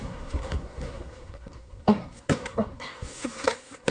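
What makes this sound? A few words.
wheelchair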